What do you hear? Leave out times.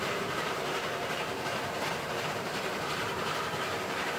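Class 25NC steam locomotive running, heard from the cab: a steady rush of running noise.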